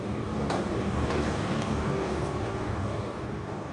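Steady low drone of road traffic, with a few light clicks of a plastic spoon against a plastic food tub in the first two seconds.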